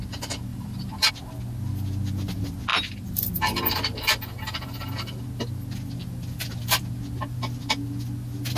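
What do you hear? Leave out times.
Sparse clicks and knocks of hand tools and metal lathe parts being handled during bench assembly.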